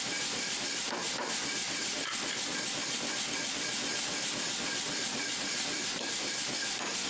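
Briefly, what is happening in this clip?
Power hammer striking glowing high-carbon steel through a steel top tool.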